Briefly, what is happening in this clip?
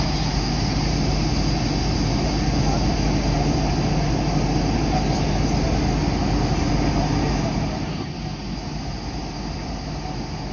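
Airbus A220 cabin noise during the climb after takeoff: a steady drone of its Pratt & Whitney PW1500G geared turbofans and rushing air with a low hum.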